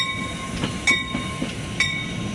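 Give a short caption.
A passenger train passing close by.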